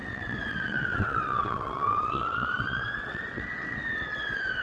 Soundscapes > Urban
Field Recording of a Police Siren.
City, Field-recording, Motorway, Police-Siren